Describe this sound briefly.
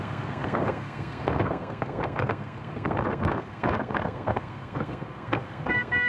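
Street traffic: motorcycles and other vehicles passing one after another.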